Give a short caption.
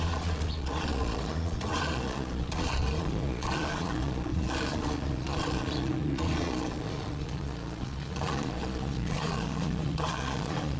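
Hand milking of a cow into a steel bucket.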